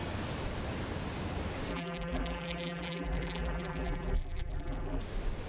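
Steady, loud hiss of rain falling on an umbrella held just above the microphone. About four seconds in, a low rumble of wind buffeting the microphone briefly takes over.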